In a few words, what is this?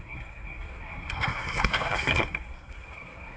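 water splash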